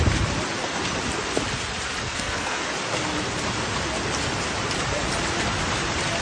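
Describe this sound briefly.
Heavy rain pouring steadily onto a flooded street, a dense even hiss.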